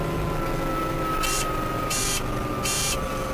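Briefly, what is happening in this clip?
Fiatagri 100-90 tractor's diesel engine heard from the cab while driving, its pitch falling as the tractor slows.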